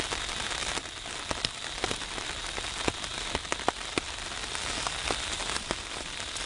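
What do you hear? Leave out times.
Steady rain falling, with many sharp individual drop hits close by.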